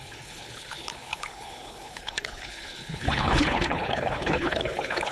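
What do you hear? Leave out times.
Scuba diver breathing through a regulator underwater.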